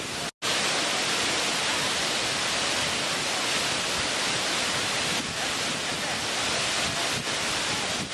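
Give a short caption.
Waterfall cascading over rock ledges.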